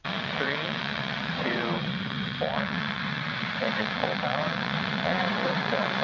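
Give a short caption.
A short low news-opener sting.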